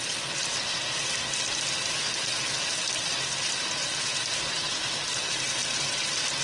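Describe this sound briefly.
Water running steadily into the tub of a 1962 RCA Whirlpool LJA70 washing machine as it fills.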